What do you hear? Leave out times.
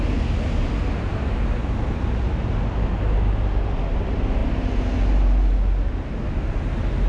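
Rain and city traffic on a wet road: a steady hiss of tyres through water and falling rain, swelling as each bus, car and taxi passes.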